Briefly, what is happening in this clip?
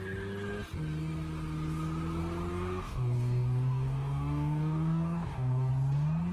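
Mazda RX-7 Turbo's 13B rotary engine revving hard and held at high revs during a burnout, its pitch climbing, with a few abrupt jumps.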